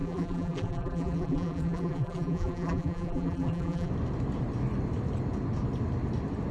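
Steady airliner cabin noise in flight: the even, low drone of the engines and the air rushing past the fuselage, with a few faint light clicks.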